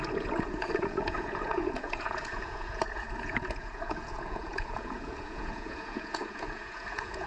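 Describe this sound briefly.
Underwater pool noise heard from below the surface: swirling, bubbling water stirred by players' kicking fins and exhaled air, with many scattered sharp clicks and knocks throughout.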